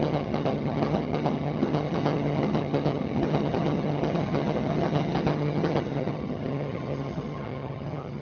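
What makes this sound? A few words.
freight train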